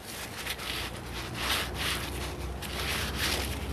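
Rubbing and scraping strokes, several in uneven succession, as old gasket material and grime are cleaned off a small metal cover plate from a Ford 2N tractor's rear end.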